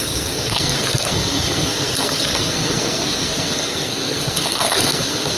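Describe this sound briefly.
Hooked fish splashing at the surface of a pond as it is drawn in to the bank.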